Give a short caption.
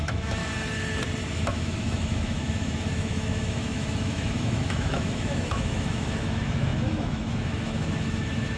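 A steady motor hum with a low rumble underneath.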